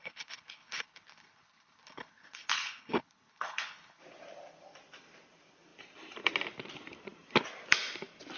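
Plastic Lego pieces clicking and clattering as they are snapped together and set into a built model on a hard countertop: a few sharp clicks in the middle, then a quick run of them near the end, the loudest there.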